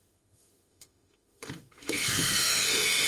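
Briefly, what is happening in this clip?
Cordless impact driver boring a hole into the floor with a drill bit, its motor running with a steady whine.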